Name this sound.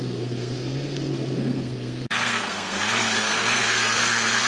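4x4 engine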